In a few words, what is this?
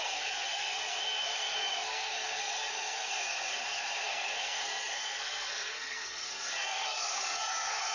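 hair dryer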